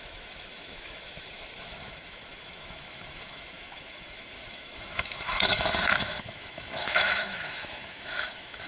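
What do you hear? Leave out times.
Steady rush of a shallow, stony mountain river.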